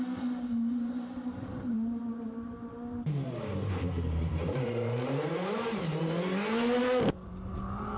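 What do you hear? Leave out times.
Rally car engines revving hard through corners, pitch climbing and dropping with throttle lifts and gear changes, as one car after another passes. The sound changes abruptly several times as it switches from one car to the next.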